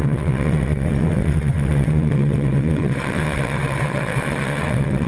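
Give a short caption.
Loud, steady rush of freefall wind buffeting a helmet-mounted camera's microphone.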